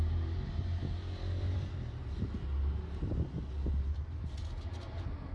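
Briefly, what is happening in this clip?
A loud, uneven low rumble.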